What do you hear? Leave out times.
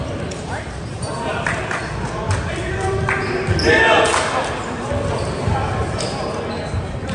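Indistinct voices and shouts of players echoing in a large gym.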